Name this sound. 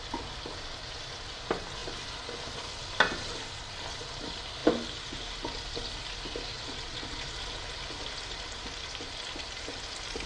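frying onions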